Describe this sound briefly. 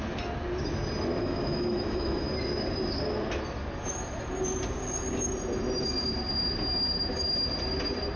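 JNR 189 series railcars rolling slowly along yard track, their wheels squealing in thin, high, wavering tones that come and go over a steady rumble of wheels on rail.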